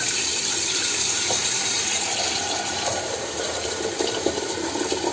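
Kitchen tap running in a steady stream into a stainless steel kettle, filling it.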